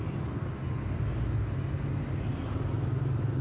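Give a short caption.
Busy city road traffic, mostly motorbikes with some cars, passing close by in a steady, unbroken stream of engines and tyres.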